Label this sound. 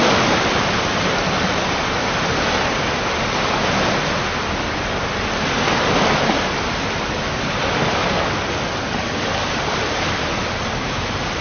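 waves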